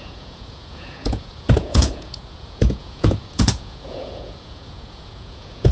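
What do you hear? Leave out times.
Laptop keyboard keys clicking as a message is typed, in irregular runs of keystrokes broken by short pauses.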